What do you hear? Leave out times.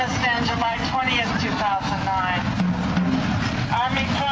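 Street traffic rumbling steadily, with people's voices talking throughout.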